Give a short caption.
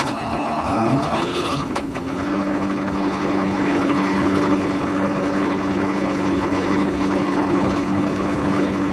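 Porsche 991.2 GT3 Cup car's flat-six engine heard from inside the cockpit, pulling at low revs. Its pitch rises and falls with the throttle, with a few brief clicks.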